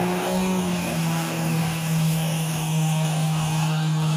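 Cummins 12-valve inline-six turbo diesel in a jet boat running hard at full throttle: a steady, deep engine drone over the rush of water and spray.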